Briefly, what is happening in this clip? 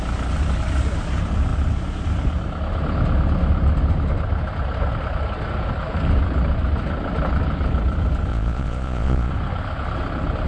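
Safari vehicle's engine running steadily as it drives, a low rumble that swells and eases, with a thin steady whine above it.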